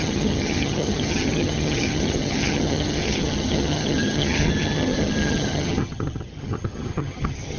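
Steady outdoor hiss with faint insect chirps repeating about twice a second. About six seconds in the hiss drops away and a series of short bumps and knocks follows as the camera is handled and turned.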